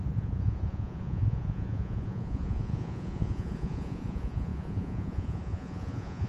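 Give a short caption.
Road traffic passing.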